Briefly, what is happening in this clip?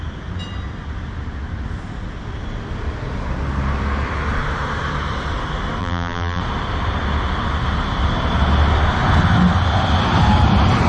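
Tram approaching on rails.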